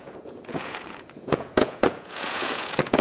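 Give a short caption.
New Year fireworks going off in quick succession: many sharp bangs of aerial shells bursting, some overlapping and echoing.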